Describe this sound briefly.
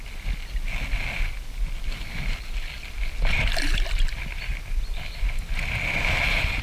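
Water splashing and sloshing as a hooked trout thrashes at the surface beside the angler.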